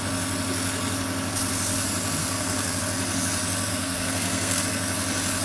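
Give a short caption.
Oxygen facial machine's air pump running with a steady hum, as its pen-shaped oxygen spray gun hisses a fine mist of product onto the skin.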